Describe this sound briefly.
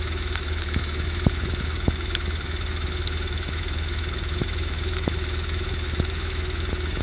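ATV engine idling steadily while stopped, with scattered faint ticks.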